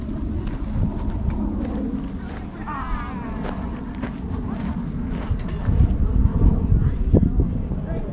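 Wind buffeting the microphone, heavier in the second half, with brief faint voices. A single sharp click of a park golf club striking the ball comes a little past halfway.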